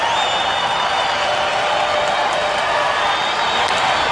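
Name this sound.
ballpark crowd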